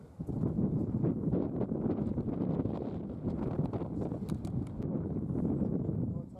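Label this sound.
microphone noise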